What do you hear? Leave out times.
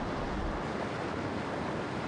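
Fast-flowing floodwater rushing over a concrete river causeway: a steady, even sound of white water.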